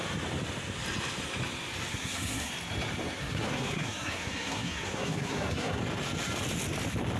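Wind buffeting the microphone: a rough, uneven rumble that rises and falls without any rhythm.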